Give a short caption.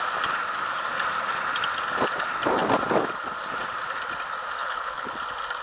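Trikke three-wheeled carving scooter rolling over asphalt, picked up by the rider's helmet camera.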